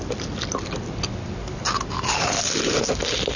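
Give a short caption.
Close-miked eating of crispy fried food, a fried cream cheese ball among it: crisp bites and steady crunchy chewing throughout.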